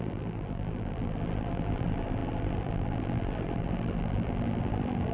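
Steady low rumble of a moving road vehicle, engine and tyre noise heard from inside the cabin, with a faint steady hum over it.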